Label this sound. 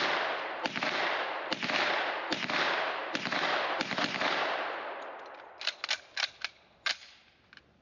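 pistol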